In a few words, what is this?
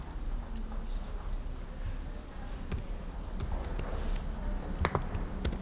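computer clicks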